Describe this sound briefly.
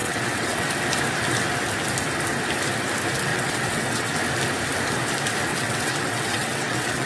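Heavy rain falling steadily: an even hiss of rain with a dense patter of individual drops, unchanging throughout.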